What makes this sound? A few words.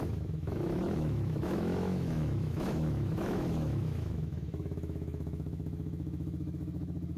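motorcycle exhaust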